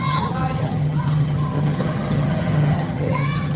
Santiago de Cuba, casa cerca de Villa Tropico